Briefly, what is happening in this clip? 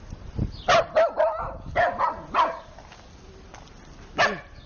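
Shetland sheepdog puppy barking in a quick run of about seven high-pitched yaps.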